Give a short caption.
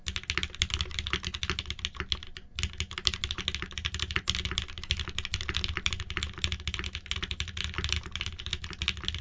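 Continuous fast typing on a custom mechanical keyboard: an Aksara SE, top-mounted with an FR4 plate, fitted with fully tuned Gateron Mizu Mink switches on SPRiT Slow IV 68g springs and GMK keycaps.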